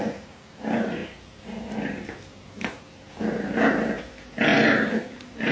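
French bulldog puppy growling in short bouts about once a second, the later ones louder and longer.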